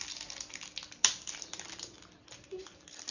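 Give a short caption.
A biscuit wrapper being torn and crinkled open by hand: irregular crackling and rustling.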